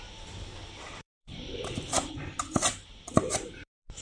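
Kitchen cleaver and steel bowl knocking against a wooden chopping board while chopped Chinese onion (kujiao) bulbs are handled. The second half holds several sharp, irregular knocks.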